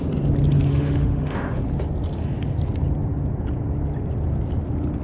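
A steady low rumble with a faint low hum, and a few light crunches of footsteps on shoreline gravel.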